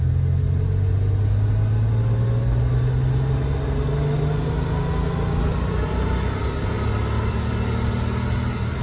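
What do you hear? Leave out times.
1988 Porsche 911 Turbo's air-cooled, turbocharged 3.3-litre flat-six under way, heard from inside the cabin with steady road noise.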